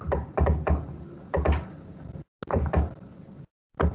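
Irregular sharp clicks and knocks with dull thuds, about ten over the few seconds, arriving in clusters, coming through an online meeting's audio that cuts abruptly to silence between the clusters.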